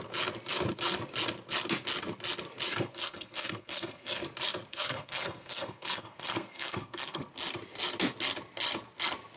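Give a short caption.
A 1/4-inch drive ratchet with a 7/16 socket clicking as its pawl slips over the teeth on each back-swing, doing up a 1/4-inch bolt.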